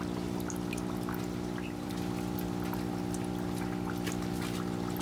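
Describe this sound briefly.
Water pouring and trickling into a plastic tub over a steady low hum.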